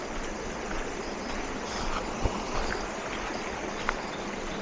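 Steady rushing of a shallow stream flowing over rocks, with a few faint ticks.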